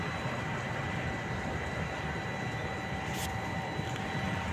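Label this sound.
urban ambience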